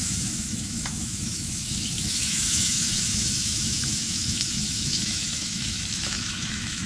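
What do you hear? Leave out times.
Breakfast pizza frying in a cast iron pan. Scattered clicks and knocks over a steady low rumble come first.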